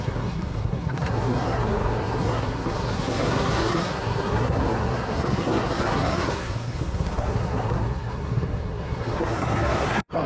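Sea waves washing onto the shore, with wind buffeting the microphone. The surf swells twice, about three and six seconds in, and the sound drops out for an instant near the end.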